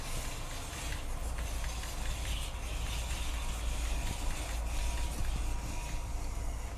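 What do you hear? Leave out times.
Ceiling pulley bike hoist being hauled up by hand, lifting a folding bicycle: the cord runs through the pulleys and cord lock with light rubbing and scattered faint clicks, over a steady low background hum.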